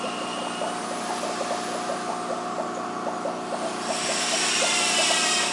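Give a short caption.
Steady mechanical hum of an aquarium's filter or air pump, with several constant tones.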